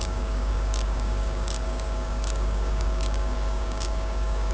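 Steady low hum of room tone, with faint, scattered light ticks.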